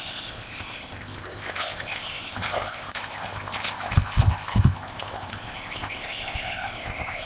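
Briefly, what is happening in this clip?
Hands splashing and swishing in shallow stream water while rinsing vegetables, with water trickling and dripping in a run of short splashes.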